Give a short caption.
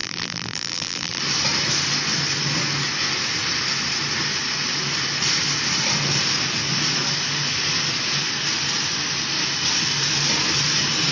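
Packaging machinery running: a steady mechanical hiss with a low hum underneath.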